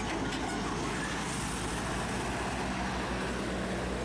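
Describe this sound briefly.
Heavy diesel trucks and other traffic on a busy highway.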